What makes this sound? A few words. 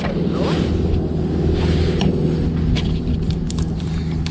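motor hum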